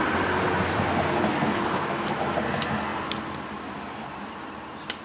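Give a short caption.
A car passing on the street.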